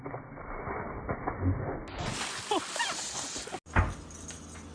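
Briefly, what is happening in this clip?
Lake water splashing as a dog lands in it off a dock and churns about, with a person's voice rising and falling over it.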